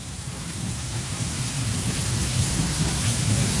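Steady recording hiss with a low rumble, swelling gradually louder through a pause in speech: the recorder's automatic gain turning up the noise floor. A man's voice cuts in near the end.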